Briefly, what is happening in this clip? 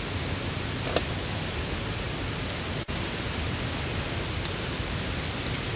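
A steady, even hiss of outdoor background noise.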